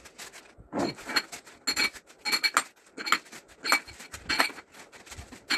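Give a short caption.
Black metal rods of a tower-lamp frame clinking and knocking against each other and the tiled floor as they are handled, about fifteen sharp, ringing clinks at irregular intervals.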